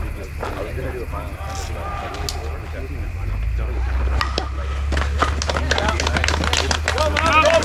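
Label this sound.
softball bat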